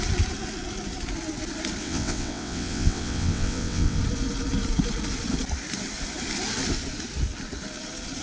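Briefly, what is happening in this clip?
Sur-Ron electric off-road bike riding slowly over rough forest ground: a steady rattle and knocking of the frame and suspension over bumps, with a faint electric-motor whine rising and falling.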